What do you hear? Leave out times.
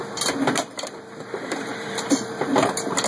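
Antique Singer 119-2 industrial walking-foot sewing machine stitching through two layers of leather a quarter inch thick, clicking with each stitch as the needle and alternating presser feet work.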